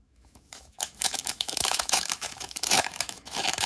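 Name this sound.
booster pack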